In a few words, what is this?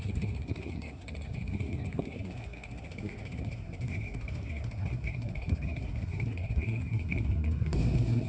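car engine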